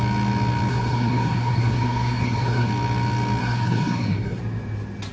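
Split-type air conditioner outdoor unit running, its compressor humming steadily together with the condenser fan, now working on a newly fitted 50 µF capacitor. A little over three and a half seconds in, the hum cuts off as the unit is switched off, leaving the fan coasting down, and a single click follows about a second later.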